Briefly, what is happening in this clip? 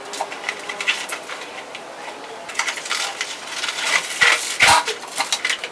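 Unboxing handling sounds: bubble wrap and plastic packaging crinkling and tearing in irregular bursts, mixed with sharp clicks and knocks as the tripod and its parts are set down and handled.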